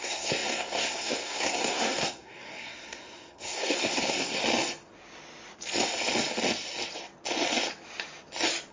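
Someone slurping noodles in about five noisy sucking draws, the first the longest, ending with two short ones.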